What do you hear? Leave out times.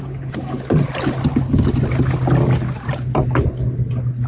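Small boat's outboard motor idling with a steady low hum.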